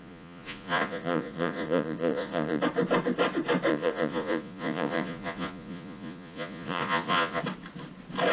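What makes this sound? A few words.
scratch stick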